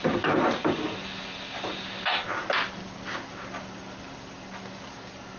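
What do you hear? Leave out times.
A few short knocks and clicks as the Astatic D-104 desk microphone and the handheld radio are handled and the mic is set down on the desk.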